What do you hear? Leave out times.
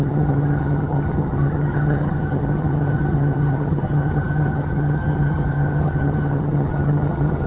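Airliner cabin noise on the landing approach: the engines and airflow make a steady, loud rumble. Over it runs a high whine that slowly wavers up and down in pitch.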